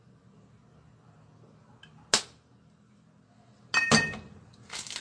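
Kitchenware clinks: a sharp tap about two seconds in and a louder, briefly ringing clink about four seconds in. Near the end comes the crinkle of a plastic bag being handled.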